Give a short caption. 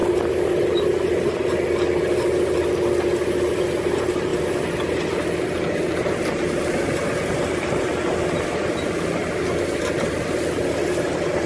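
Diesel engine of a Case IH Steiger 450 HD tractor running steadily under heavy load while it pulls a disc ripper through soil.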